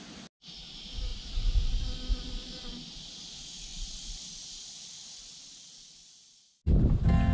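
Steady high-pitched drone of a summer insect chorus, cutting out briefly under half a second in and then fading away near the end.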